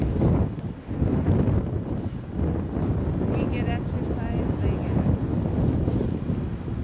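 Wind buffeting the microphone: an uneven low rumble that swells and drops throughout.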